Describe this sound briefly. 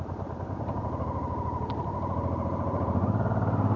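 Honda NT700V Deauville's V-twin engine gathering speed.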